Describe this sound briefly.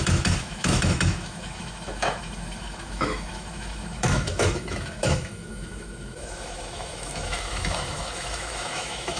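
Wooden spatula knocking and scraping in a stainless steel saucepan as dried fish is stirred and fried.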